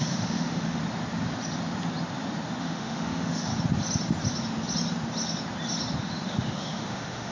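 Honeybees buzzing as a faint low hum, with a small bird chirping in short runs of high notes near the start and again from about halfway in.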